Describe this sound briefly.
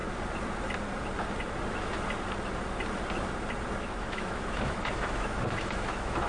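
Raindrops ticking irregularly on a car's windshield and roof, over the steady low hum of the car driving, heard from inside the cabin.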